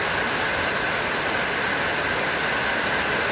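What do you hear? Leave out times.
Steady rain falling on trees and garden foliage, an even, unbroken hiss.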